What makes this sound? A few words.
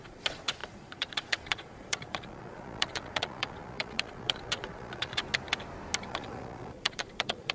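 phone typing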